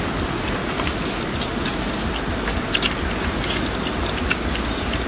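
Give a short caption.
Steady high-pitched drone of insects.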